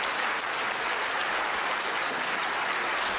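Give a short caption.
Large audience in a conference hall applauding: dense, steady clapping that holds at an even level throughout.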